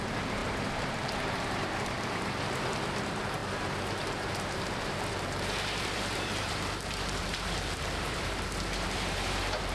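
Heavy rain pouring steadily onto wet pavement, with a vehicle engine humming underneath that grows louder near the end as the vehicle comes close.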